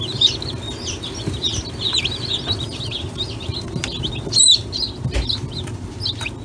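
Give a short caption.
Newly hatched chicks in a brooder peeping continuously, many high chirps overlapping.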